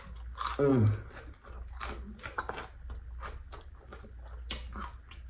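A crunchy bite into a whole raw jalapeño pepper, then close-up chewing with many small wet mouth clicks.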